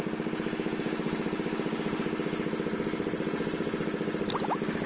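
Homemade tractor's engine running steadily with a fast, even beat, with a couple of short high chirps about four and a half seconds in.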